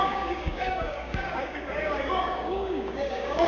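Several voices talking over one another across a legislative chamber, with a few dull low thumps, the loudest just before the end.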